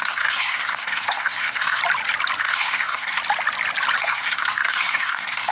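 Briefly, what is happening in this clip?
Gentle trickling water flow, steady and unchanging, with many tiny splashes and drips.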